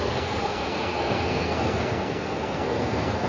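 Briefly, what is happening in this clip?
Tokyo Metro Hanzomon Line subway train pulling out of an underground station.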